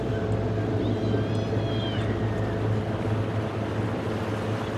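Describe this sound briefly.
Downtown street ambience: a steady low hum of vehicle engines and traffic.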